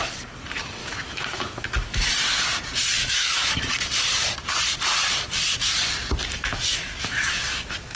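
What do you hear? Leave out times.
Hands rubbing and smoothing sheets of paper flat on a journal cover: faint, intermittent papery swishes with a few soft taps.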